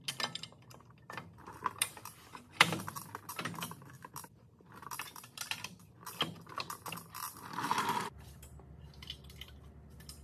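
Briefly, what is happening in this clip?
Metal parts and hand tools clinking and knocking while a semi truck's front drum brake shoes are handled and fitted on the steering knuckle. The clinks are scattered and irregular.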